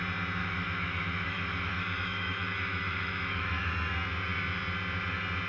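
Camera drone's motors and propellers running steadily in flight, a constant low hum under a high whine, heard from the aircraft itself.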